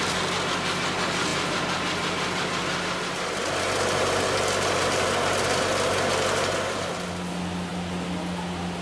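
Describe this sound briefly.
Cashew-processing machinery running with a steady motor hum and mechanical noise.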